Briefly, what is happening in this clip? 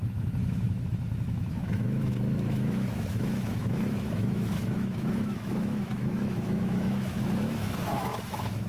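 Can-Am ATV engine held at high revs under heavy load while the wheels spin and churn through deep mud and water.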